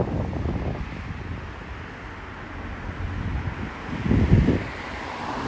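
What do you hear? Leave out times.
Cars passing on a road, with wind buffeting the microphone.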